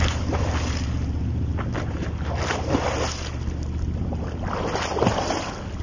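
Swimmer doing butterfly, the water splashing with each stroke, three times about two and a half seconds apart, over a low steady rumble.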